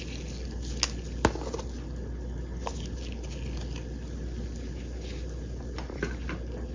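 Slices of fresh ginger being put into a stockpot of water, with two sharp clicks a little over half a second in and a few faint knocks and small splashes after. A steady low hum runs underneath.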